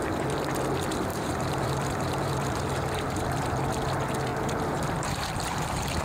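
Water from a garden hose spraying and splashing steadily onto an aircraft EFIS display unit and the gravel around it, in a water-spray environmental stress test. A louder low bump comes near the end.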